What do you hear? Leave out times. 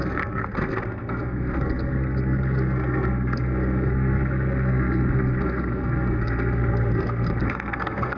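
Polaris RZR side-by-side's engine running at low trail speed.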